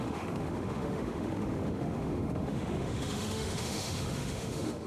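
A supercar's engine running loud, with a hissing rush joining in about three seconds in and stopping just before the end.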